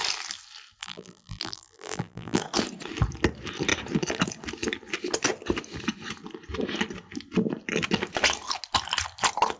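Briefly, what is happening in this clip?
Biting into and chewing a custard cream croffle (croissant waffle), its crisp crust crunching in many quick, sharp crackles, over and over.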